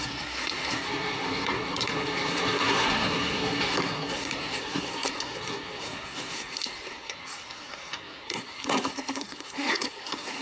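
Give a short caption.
Plastic clicks, knocks and rattles as the air filter element and the plastic air filter housing of a Vectra C are pulled free and lifted out by hand.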